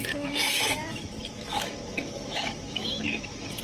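A man eating by hand, chewing a mouthful of fried squid and rice with wet mouth noises and small clicks. A short hummed 'mm' comes near the start, and a brief noisy burst under a second in.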